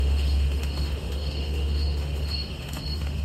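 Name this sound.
cricket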